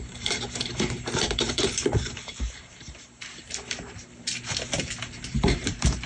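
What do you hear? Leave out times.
Two kittens scrambling over an arched cat scratcher: claws scratching and scuffling on it and on the mat in quick scattered strokes, with a few knocks as they jump on and off.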